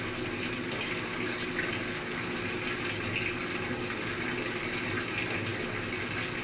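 Frigidaire laundry center washer (SFLG1011/SFLG2022) filling in diagnostic test mode: both water inlet valves, hot and cold, are open and water rushes steadily into the tub, with a faint hum under it. This is the partial fill before the wash test starts.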